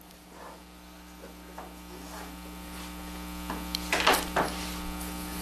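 Steady electrical mains hum that grows louder, with two sharp wooden knocks a little over three and a half seconds in as the wooden hanger is laid down on the board.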